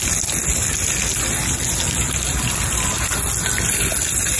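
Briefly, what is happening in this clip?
Open campfire burning under a cast-iron skillet, a steady low rush with faint crackles, and meat sizzling in the pan as it is turned with metal tongs.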